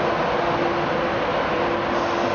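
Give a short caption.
Class 91 electric locomotive departing with its InterCity 225 coaches.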